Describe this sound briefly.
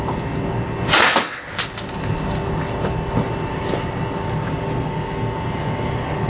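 A homemade compressed-air gun firing at 25 PSI.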